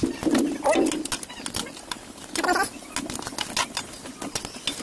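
Spring rolls frying in hot oil in a steel wok, the oil crackling and popping in many short sharp clicks, with a metal spatula scraping and clinking against the wok as they are turned. Three brief wavering calls sound at intervals.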